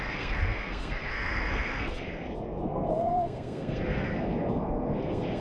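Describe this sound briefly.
Loud, continuous rush and splash of whitewater rapids around a kayak, heard close from the boat as waves break over the bow.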